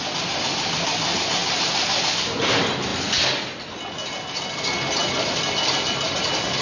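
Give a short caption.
Automatic chain link fence machine running, weaving wire mesh.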